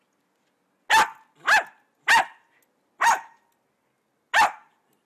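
Dog barking in play, six short, loud barks at uneven gaps, starting about a second in.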